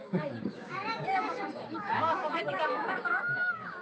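Several people talking at once: the chatter of a seated gathering, with no single voice standing out.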